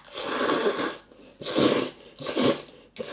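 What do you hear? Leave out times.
A child slurping oyster jjamppong noodles with loud, noisy slurps.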